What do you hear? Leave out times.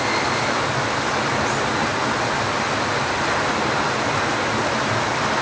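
Steady rain falling, an even hiss that holds at one level throughout.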